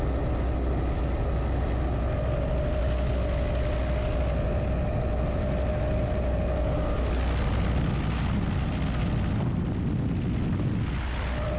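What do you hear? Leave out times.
Helicopter in flight heard from inside the cockpit: the steady beat of the rotor and engine with rushing air, loud throughout.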